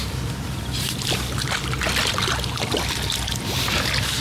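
Water splashing and dripping as a carp is tipped from a landing net into a keepnet at the water's edge, with a run of small splashes and drips from about a second in.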